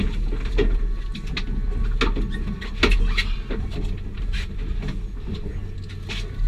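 A fishing boat rocking at sea gives a steady low rumble, over which come irregular sharp clicks and knocks as two anglers work their bent rods and reels and move about the deck.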